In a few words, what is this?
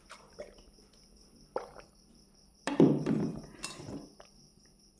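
water pouring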